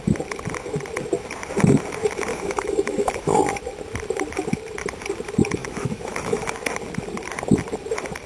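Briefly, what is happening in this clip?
Water gurgling and sloshing around the microphone, with irregular low thumps.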